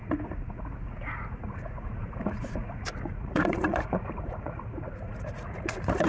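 Sharp clicks and clatters of broken shells being handled and picked over on a rusty metal sheet, with two busier bursts of clicking, about three and a half seconds in and near the end, over steady background noise.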